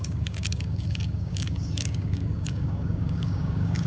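Young monkeys biting into and handling crinkly plastic snack wrappers: a scatter of sharp, irregular crackles and clicks, with a steady low rumble underneath.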